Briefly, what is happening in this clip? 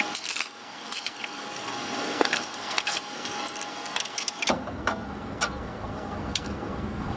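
Flux-core wire-feed welder arcing in long crackling runs with short breaks between beads, throwing heavy spatter of molten metal.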